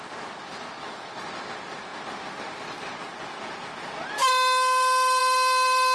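State Railway of Thailand diesel railcar with a steady engine rumble, then about four seconds in its horn gives one loud, steady blast of about two seconds that cuts off sharply.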